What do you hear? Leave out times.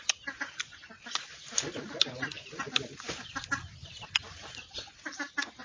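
Chickens clucking, with many sharp clicks and smacks of fruit being bitten and chewed close to the microphone.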